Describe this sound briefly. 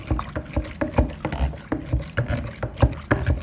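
Metal wire whisk beating a thin milk-and-egg batter in a plastic bowl, the liquid sloshing as the whisk scrapes and taps the bowl.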